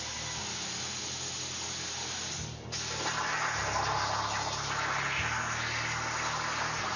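Homemade CNC plasma cutter: a steady hiss of air through the torch, a short break about two and a half seconds in, then the arc fires and cuts through steel plate with a louder, harsher hiss.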